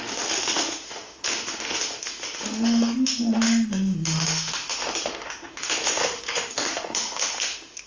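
Crinkling and rustling of a plastic food bag being folded and squeezed through a handheld mini heat sealer, with many small clicks and crackles. A brief low hum, falling in pitch, comes in about two and a half seconds in.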